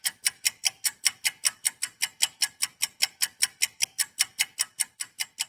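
Rapid, even ticking, about five or six sharp ticks a second, growing fainter and more spaced out near the end.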